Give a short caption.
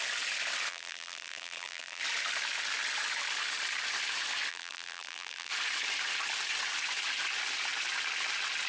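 Octopus tempura deep-frying in hot oil: a steady, dense sizzling and crackling of oil bubbling around the battered pieces.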